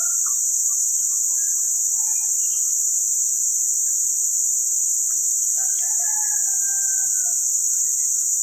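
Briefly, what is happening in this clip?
A steady, high-pitched drone of insects in the forest.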